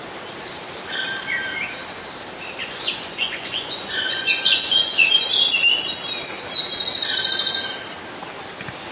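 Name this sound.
songbird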